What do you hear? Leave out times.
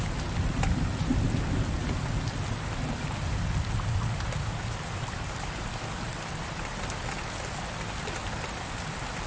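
Heavy rain on a window pane: a steady hiss with scattered ticks of drops striking the glass.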